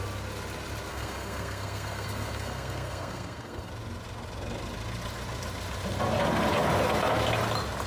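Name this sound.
backhoe loader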